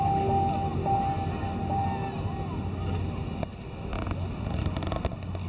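Loudspeaker soundtrack of a projection-mapping light show: a low, steady drone with a held higher tone over it during the first half, then a little quieter.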